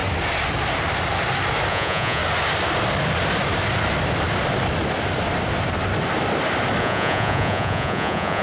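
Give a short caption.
WestJet Boeing 737 jet engines during landing and roll-out.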